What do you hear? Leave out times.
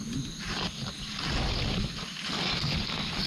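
Irregular rustling and crackling in dry forest-floor leaf litter from someone moving and working among it.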